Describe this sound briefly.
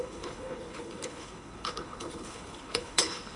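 Hand tool working the cylinder-head bolts of an air compressor: scattered light metallic clicks, clinks and scrapes of steel tool on bolt heads and the metal head.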